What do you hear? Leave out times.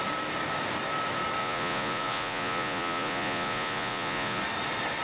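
Steady running noise of chemical-plant machinery.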